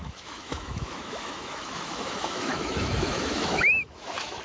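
Small sea waves washing in over shallow water, the surf hiss building over a few seconds. About three and a half seconds in, a child gives a short high squeal, and the wash cuts off suddenly just after.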